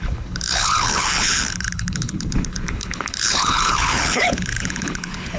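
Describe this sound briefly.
Spinning reel being cranked in short bursts, with runs of fast mechanical clicking, as a large pike is played on the line.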